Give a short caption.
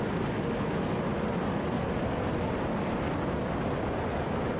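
Yamaha R6 inline-four with an Akrapovič full-system exhaust running at high, steady revs at about 250 km/h inside a road tunnel, mixed with heavy wind rush on the microphone.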